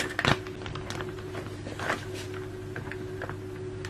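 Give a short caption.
Buyounger A4 laminator running with a steady low hum as a laminating pouch is fed in and drawn through its rollers. Sharp plastic rustles and ticks come from the pouch being handled.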